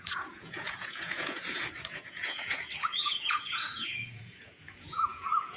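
Gray langurs feeding on concrete steps: soft rustling, crinkling and light scuffling, with a few short high chirps about three seconds in and a brief warbling call near the end.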